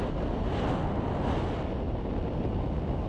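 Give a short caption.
Steady rush of wind over the camera microphone in paragliding flight, the airflow from the glider's forward speed.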